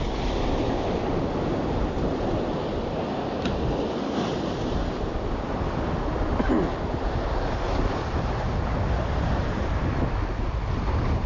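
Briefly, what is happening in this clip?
Steady wind buffeting the microphone, with the wash of waves and surf underneath.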